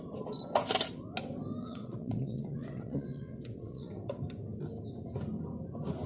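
A Canon DSLR firing its shutter, a sharp double click about a second in followed by a lighter click, then scattered small mechanical clicks while a Canon EF-S 10-22mm lens with a freshly repaired autofocus is tested.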